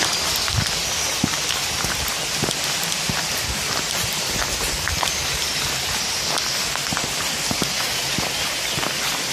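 Footsteps of a hiker walking on a muddy dirt forest track: irregular soft knocks and clicks over a steady outdoor background.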